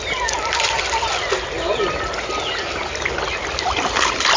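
A hand groping through wet mud and shallow water, with a few squelches and small splashes, more of them near the end.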